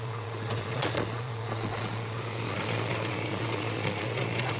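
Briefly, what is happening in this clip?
N-scale model locomotive running along the track: a small electric motor whirring steadily.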